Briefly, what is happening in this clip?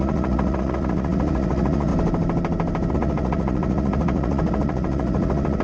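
Helicopter main rotor and turbine heard from inside the cabin: a rapid, steady chop of the blades over a constant mechanical hum.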